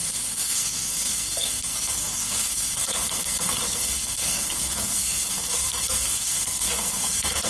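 Sliced onion, carrot and chilli sautéing in a little oil in a stainless steel wok, sizzling as a wooden spatula stirs and scrapes them against the pan. A run of louder scrapes and knocks comes near the end.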